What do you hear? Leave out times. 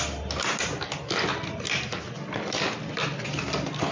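Cardboard trimmer box being opened and its plastic tray slid out: irregular rustling, scraping and sharp clicks of paperboard and plastic packaging, with a few louder snaps now and then.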